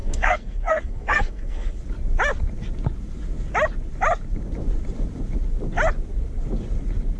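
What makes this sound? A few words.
dog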